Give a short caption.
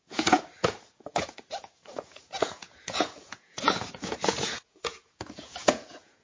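Unboxing noises.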